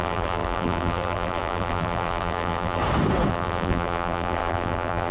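Steady running of diesel train engines idling, with one brief louder sound a little over three seconds in.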